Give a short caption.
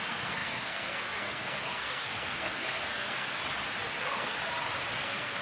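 Fountain water jets splashing into a basin, a steady even hiss of falling water.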